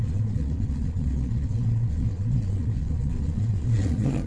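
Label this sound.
car engine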